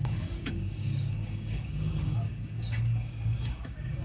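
A small car engine idling with a steady low rumble, with a few sharp clicks as the air-filter housing is fitted back onto the engine.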